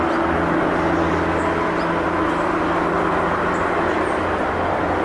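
A steady, low droning hum under an even hiss, with a few faint, short high-pitched chirps scattered through it.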